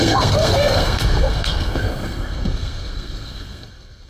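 Voices and laughter over low wind rumble on the microphone, with two sharp clicks a little over a second in. Everything fades out steadily towards the end.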